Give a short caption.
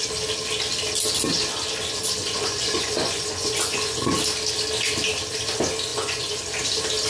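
Milkfish frying in hot oil in a covered pan: a steady sizzle with scattered pops and crackles.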